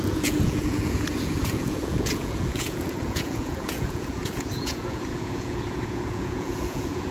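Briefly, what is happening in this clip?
Road traffic on a city street: a steady low rumble.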